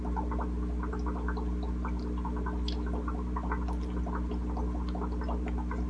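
Steady low hum of a shrimp aquarium's pump, with a constant irregular patter of small bubbling clicks, and soft chewing of a mouthful of cake.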